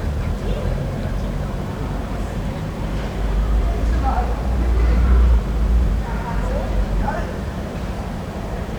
brüsseler platz - snow
-5°C, snowing
Köln, Deutschland